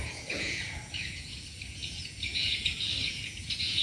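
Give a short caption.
Many birds chirping and twittering in quick overlapping notes, with a few lower whistled calls now and then, over a steady high insect drone.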